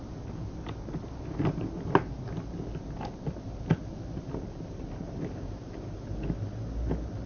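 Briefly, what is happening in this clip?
Toy subway train running on its track.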